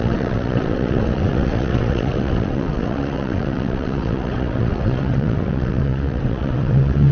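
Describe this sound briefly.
Steady low rumble and hiss of vehicle traffic and idling engines under a covered concrete roadway, with a low hum underneath.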